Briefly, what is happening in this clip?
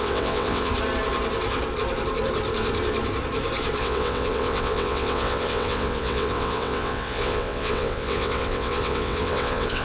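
Hand file rasping in steady back-and-forth strokes across a steel putty knife blade held in a bench vise, filing the silicon bronze weld repair down flush.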